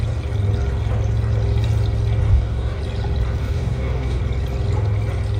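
Fresh milk pouring in a steady stream from a milk tank's metal outlet valve into a plastic bucket, with a steady low hum underneath.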